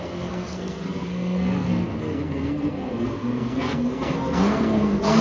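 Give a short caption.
Several banger racing cars' engines revving and running unevenly around a dirt oval, their pitch rising and falling as they accelerate and back off.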